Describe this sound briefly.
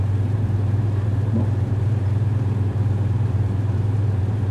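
Steady low hum over a faint hiss.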